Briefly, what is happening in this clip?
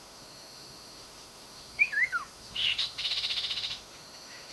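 Chestnut-capped babbler singing.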